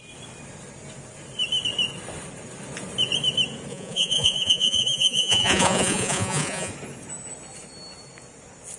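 Railway freight wagons squealing as they are moved, three bouts of high, wavering squeal with the last the longest. A loud rush of hiss follows about five and a half seconds in and fades over about a second.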